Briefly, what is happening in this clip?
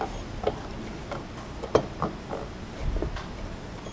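Small, faint clicks and ticks of a DDR3 SO-DIMM laptop memory module being worked into a Mac mini's memory slot while the slot's retaining clip is held back. There are a handful of short clicks spread through.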